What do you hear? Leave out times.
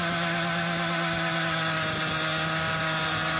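Aprilia SX 50 moped's 50cc two-stroke single engine held at high, steady revs through a stationary burnout, the rear tyre spinning on the asphalt.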